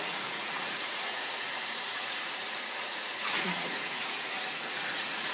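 Steady rush of water running into a bathtub during a dog's bath.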